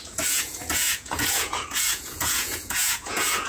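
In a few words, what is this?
spray bottle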